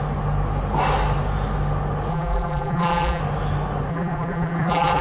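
A man's short, forceful exhalations, three of them about two seconds apart, one breathed out with each rep of a dumbbell shoulder press, over a steady low hum.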